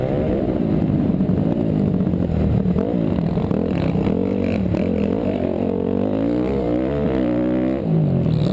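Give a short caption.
Motocross bike engine heard close from on board, revving hard up and down without a break as the rider accelerates, shifts and rolls off for corners.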